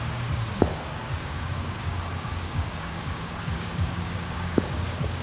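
Steady high-pitched trilling of insects in summer woodland, with two faint sharp knocks, about a second in and near the end.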